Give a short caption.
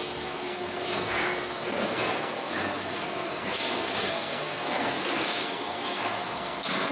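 Industrial machinery running.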